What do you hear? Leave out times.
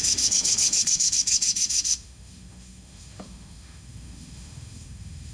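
Caged sogok ontong singing in full voice.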